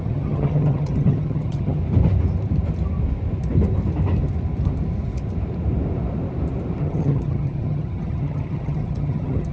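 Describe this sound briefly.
Running noise of the limited express Kuroshio, an electric train, heard from inside the passenger car: a steady rumble of wheels on rail.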